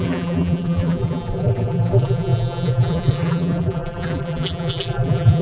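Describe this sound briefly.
Ride in a motor vehicle: a steady engine drone and road noise.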